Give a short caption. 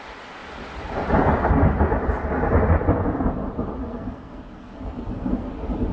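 Thunder over steady rain.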